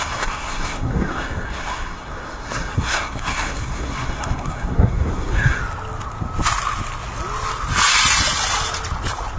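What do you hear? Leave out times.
Shallow water sloshing and splashing in short, irregular bursts as a metal detector coil is swept through it and boots wade in the wash.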